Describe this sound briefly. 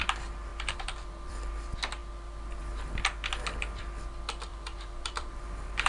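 Typing on a computer keyboard in short runs of key clicks with pauses between them, over a faint steady hum.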